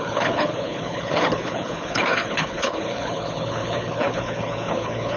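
A JCB 3DX backhoe loader's diesel engine running steadily while the backhoe arm works, with several sharp knocks about a second apart.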